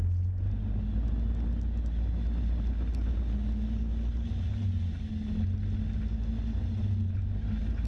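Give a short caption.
Snowmobile engine running at a steady cruising pace, heard from on board, its pitch rising and falling a little, with wind rumbling on the microphone.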